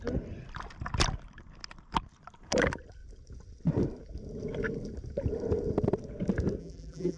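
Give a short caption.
Water gurgling and sloshing around an action camera underwater, with a constant low rumble and frequent sharp clicks and knocks.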